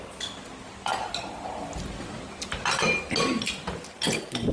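Spoons and china dishes clinking in a run of short, sharp clicks, sparse at first and busier in the second half.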